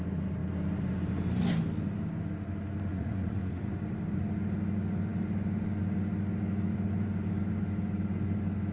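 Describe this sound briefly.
Steady low drone of a moving train heard from inside a passenger carriage, with a few brief clicks scattered through it.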